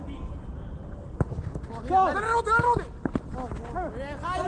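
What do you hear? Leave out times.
Football players shouting and calling to each other across the pitch, picked up by a camera in the goal, with a few sharp knocks in between.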